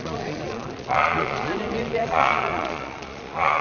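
A dog barking three times, a little over a second apart, each bark starting suddenly and trailing off in the echo of a large hall, over background chatter.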